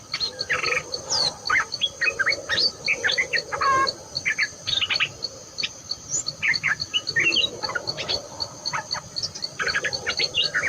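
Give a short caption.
Songbird chirping and trilling in quick, busy phrases, from a caged decoy bird and birds around it, over a steady high-pitched insect drone.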